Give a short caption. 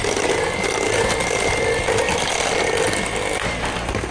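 Electric hand mixer running steadily with its twin beaters in a stainless steel bowl, beating whipped cream into pastry cream.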